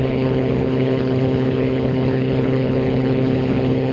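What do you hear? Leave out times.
Butterfly Monarch gyroplane in flight: its engine and pusher propeller running at a steady pitch, heard close up from the airframe.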